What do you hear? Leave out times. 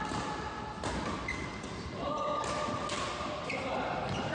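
Doubles badminton rally in a large echoing hall.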